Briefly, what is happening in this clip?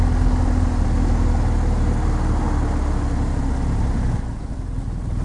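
BMW R1250 GS Adventure's boxer-twin engine running as the motorcycle rides slowly and comes to a stop.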